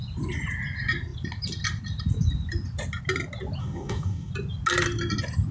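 Handling noise from a camera being moved about while a man drinks from a metal water bottle: scattered small clicks and taps over a low rumble, with a sharper knock about four and a half seconds in.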